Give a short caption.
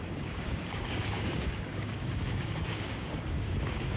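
Outboard engines of center-console fishing boats running at speed, a steady low drone, with wind on the microphone and choppy water.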